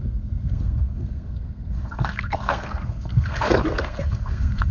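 Steady low rumble of wind on the microphone out on open water, with a short burst of noise from about two to four seconds in.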